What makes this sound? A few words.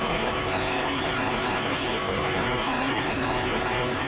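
static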